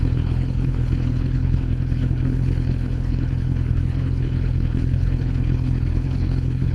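Suzuki GSX-R 600's inline-four engine idling steadily at a standstill.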